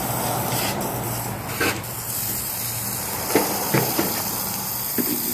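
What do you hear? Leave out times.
Steady low hum and outdoor background noise, with a few short soft knocks from the camera and sunglasses being handled.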